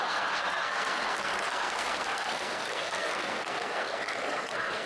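Audience applauding, loudest at the start and easing off slightly.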